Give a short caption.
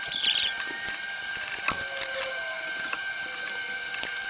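Scattered small clicks, scrapes and rattles of a wall light switch being unscrewed and worked out of a plastic electrical box, its wires handled, over a faint steady high tone.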